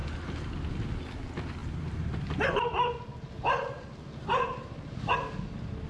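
A dog barking five times, about once a second, over the low rumble of road and wind noise.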